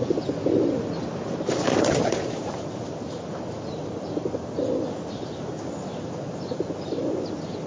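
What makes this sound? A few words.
pigeon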